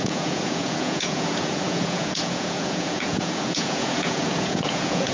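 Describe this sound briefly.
Irregular small plastic clicks and taps from handling a key-fob camera and its mini-USB plug, about nine in all, over a faint hiss.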